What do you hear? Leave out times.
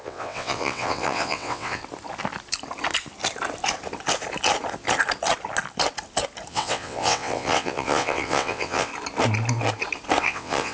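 Close-miked eating of Jjapaghetti instant black-bean noodles.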